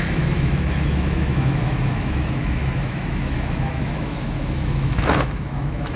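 Steady low, engine-like rumble, with one sharp click about five seconds in and a fainter one just after.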